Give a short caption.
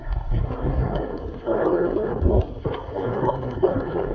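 Muffled underwater water noise picked up by a submerged camera: gurgling and sloshing over a low rumble, swelling and fading in uneven surges.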